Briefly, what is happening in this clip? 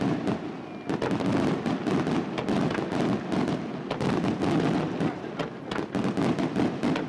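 A fireworks display: aerial shells bursting in a dense, rapid barrage of bangs and crackle.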